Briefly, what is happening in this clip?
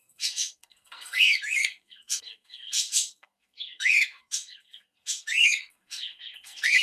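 Cockatiel calls.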